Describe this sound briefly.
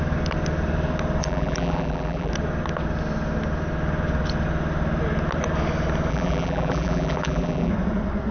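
Electric multiple unit standing at the platform, giving off a steady electrical hum with a low tone and a higher whine, dotted with short sharp clicks.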